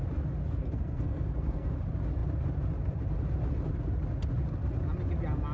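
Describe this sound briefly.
Road noise inside a moving car's cabin at highway speed.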